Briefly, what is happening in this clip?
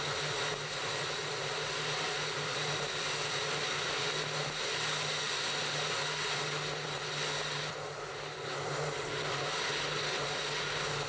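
Train running along the track: a steady mix of wheel-on-rail and running noise with a constant low hum.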